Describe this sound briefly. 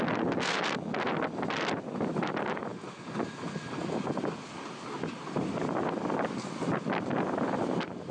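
Tracked lifeboat launch tractor running as it tows the lifeboat on its carriage.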